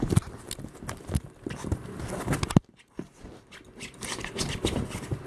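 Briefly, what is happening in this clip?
Puppies' paws and claws tapping and pattering on a hard surface close by, in irregular clicking steps.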